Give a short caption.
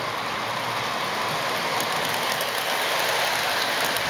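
Lionel and Marx O-gauge model trains running on three-rail track, a steady rushing rattle of small metal wheels on the rails with faint clicking.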